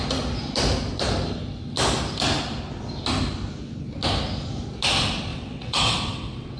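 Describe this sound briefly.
Footsteps on a hard stone or tiled floor in an empty room.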